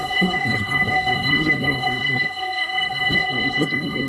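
Level-crossing warning bells ringing on without a break, a rapid even ring at one fixed pitch, over an uneven low rumble.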